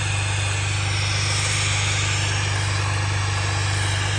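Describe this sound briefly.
A 2004 Mini Cooper S (R53) engine running with a loud, steady noise from under the intercooler: a low hum with a hiss on top that shifts in strength. The owner guesses it comes from a line that has come off the fuel pressure regulator.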